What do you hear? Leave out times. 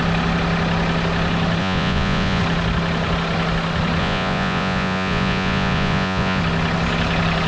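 Daihatsu Hijet Cargo engine idling with its electric radiator fan running, a steady hum with a whir over it. The fan motor is failing: it sticks and only starts when knocked.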